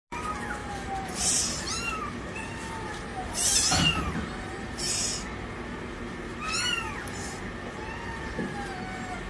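Small kittens meowing: a series of thin, high meows that rise and fall, a few seconds apart, with short bursts of hissy noise between them. A louder, clearer kitten meow comes near the end.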